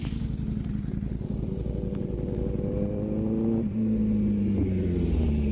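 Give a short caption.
Superbike engines riding past: an engine note climbs as a bike accelerates toward the microphone.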